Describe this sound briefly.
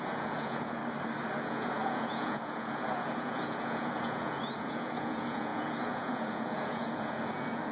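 A parked fire engine's diesel engine running steadily with a constant hum, and a few faint, short high chirps from birds.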